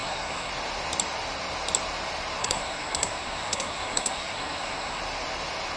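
Six quick double clicks, each a press and a release of a computer mouse button, coming about every half-second to second over a steady low room hiss.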